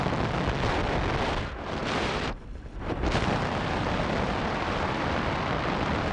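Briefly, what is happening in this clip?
Moster two-stroke paramotor engine and propeller running steadily in flight, mostly buried under heavy wind rush on the microphone.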